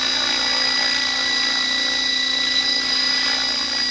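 Radio-controlled model helicopter hovering in GPS position-hold mode: a steady whine of rotor and drive with several fixed tones, unchanging in level.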